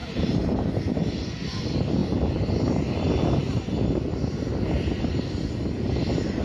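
Aircraft engines running off-camera: a steady, loud rumble whose level rises and falls a little.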